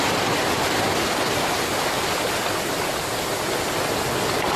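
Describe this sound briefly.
Ocean surf breaking and washing up a sandy beach between lava rocks.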